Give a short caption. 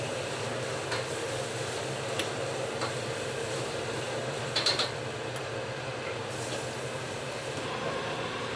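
Commercial wok burner running under a wok of boiling vegetable soup broth, with a metal ladle stirring and knocking against the wok.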